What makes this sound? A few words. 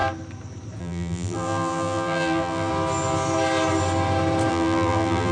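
train horn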